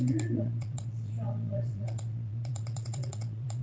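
Rapid, irregular clicks of a computer pointer button, ticking checkboxes one after another in quick runs, over a steady low hum.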